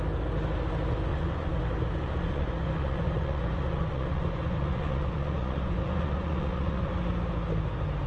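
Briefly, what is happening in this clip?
Massey Ferguson 35 tractor engine running steadily as the tractor drives across the field.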